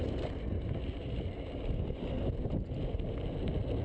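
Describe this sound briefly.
Wind rushing over a chest-mounted GoPro's microphone, with the Yeti 575 mountain bike's tyres and frame rattling over loose gravel and stones on a fast descent.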